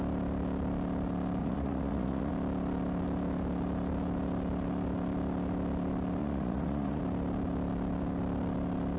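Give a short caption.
Triumph Scrambler 1200 XC's 1200 cc parallel-twin engine and exhaust running loud and steady at an even highway cruise, its note holding one pitch throughout, with wind rumble underneath.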